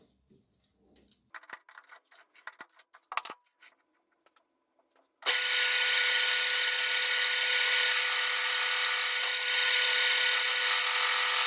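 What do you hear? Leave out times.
Metal clicks and knocks as a part is set up.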